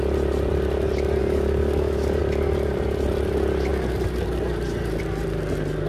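ATV engine running steadily with an even drone.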